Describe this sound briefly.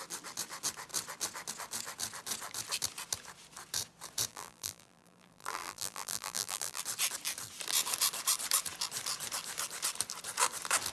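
A bare hacksaw blade sawing back and forth through the hard plastic of a clothing security tag, in several bouts of quick strokes with short pauses between.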